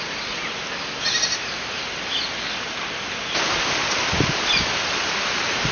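Outdoor background hiss with a brief high animal call about a second in and a small chirp after it. Just past halfway the hiss gets louder and a few soft, dull knocks come as a knife works the jaggery and dal filling out of the roasted coconut shell.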